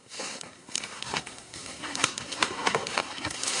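Thick, painted art journal pages sealed with acrylic spray sealer and cold wax medium being turned: paper rustling with many small crackles. The pages come apart without the ripping noise of sticky pages.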